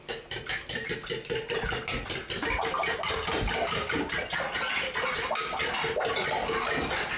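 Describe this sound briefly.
A metal spoon clinks against an enamel pot, first in separate knocks.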